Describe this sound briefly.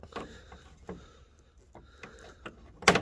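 Scattered clicks and knocks of plastic push-pin trim clips and trim panel being worked loose and handled by hand on a van's front end.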